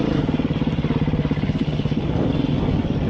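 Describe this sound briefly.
Beta 390 RRS dual-sport's single-cylinder four-stroke engine running as the bike is ridden off-road.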